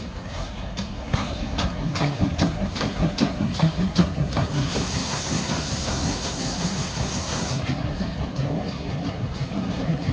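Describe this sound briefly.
Pannier tank steam locomotive and its coaches approaching and running past, growing steadily louder.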